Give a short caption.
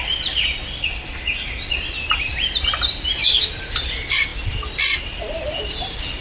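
Several birds chirping and calling.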